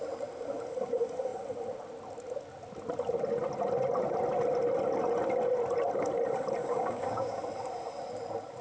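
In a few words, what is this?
scuba bubbles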